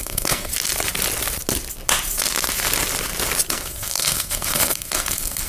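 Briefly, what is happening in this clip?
Soft blocks of gym chalk crushed and crumbled in bare hands: a continuous crackly crunching with many sharp snaps as the chalk breaks apart into powder.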